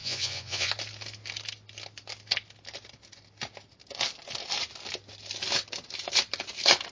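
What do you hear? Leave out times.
Plastic wrapper of a 2017 Panini Score football card pack being torn open and crinkled by hand.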